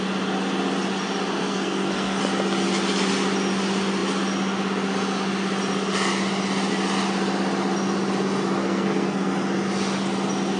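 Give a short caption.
A steady, low motor hum, like an engine running.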